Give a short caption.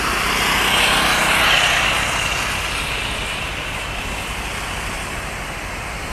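A road vehicle passing close by.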